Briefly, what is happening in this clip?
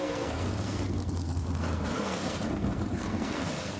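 Drag-race car engines idling and revving on the starting line, pitch rising and falling.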